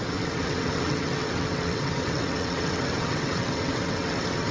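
Okuma MILLAC 800VH machining center running with its spindle turning a small end mill in free air: a steady hiss with an even, unchanging whine.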